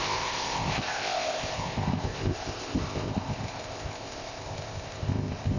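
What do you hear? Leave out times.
Subaru Impreza WRX STI A-Line's turbocharged 2.5-litre flat-four engine, heard close at the open engine bay. It is revved slowly from idle.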